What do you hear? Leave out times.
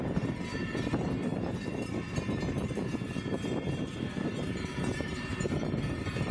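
Many cowbells on a herd of walking Aubrac cattle, clanking and ringing together in a continuous jangle.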